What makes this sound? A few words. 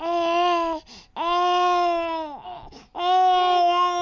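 baby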